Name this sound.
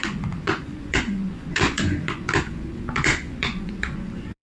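glass jar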